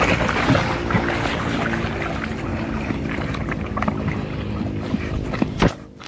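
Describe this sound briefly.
Dogs splashing into a muddy pond and paddling through the water.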